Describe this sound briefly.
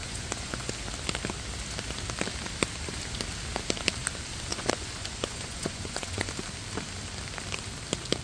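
Steady rain falling on garden plants, a clump of lilyturf (liriope) and the beds around it: a continuous hiss with many separate drops heard striking the leaves.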